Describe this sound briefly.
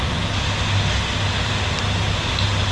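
Heavy rain, heard muffled through a closed door as a steady hiss with a low rumble underneath, and a few faint clicks.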